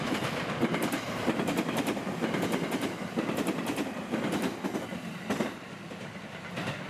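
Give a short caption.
JR West 227 series electric train running past close by, its wheels clattering over rail joints and points.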